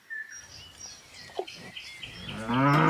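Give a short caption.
Birds chirping in short repeated calls.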